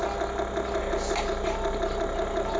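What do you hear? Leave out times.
Small electric motor of a rotating display turntable running steadily with a fast, even pulsing.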